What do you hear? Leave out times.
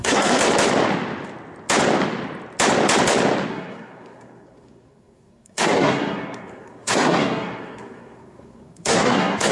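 Saiga 12 semi-automatic 12-gauge shotgun firing double-aught buckshot in a bump-fire attempt.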